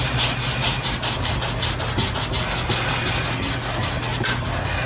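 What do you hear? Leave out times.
Knife blade sawing through a boiled lint ball: faint, repeated rasping strokes.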